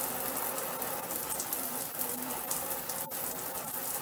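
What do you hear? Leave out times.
Water spraying steadily from a Mira Advance ATL electric shower's head and spattering into the shower, the unit running at its maximum temperature setting as a stage of commissioning.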